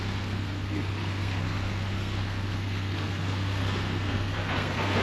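Passenger ferry's engines running with a steady low drone over the rush of churning propeller wash and wind on the microphone. A short swell of rushing noise comes about four and a half seconds in.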